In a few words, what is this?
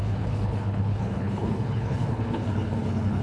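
bus engine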